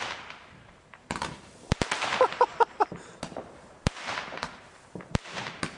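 Fireworks going off: single sharp bangs about a second or two apart, with a quick cluster of cracks about one and a half seconds in. Between the bangs comes a hiss that rises and fades, like rockets and spark fountains.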